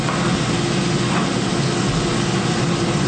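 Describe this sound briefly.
A steady mechanical hum holding one low tone, with an even hiss over it.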